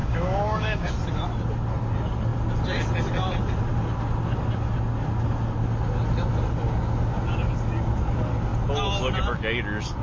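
Steady road and engine drone inside a pickup truck's cabin at highway speed. Brief voices break in about half a second in, again around the middle, and near the end.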